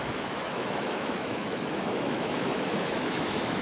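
Surf breaking over a river-mouth bar and against rocks: a steady rush of waves.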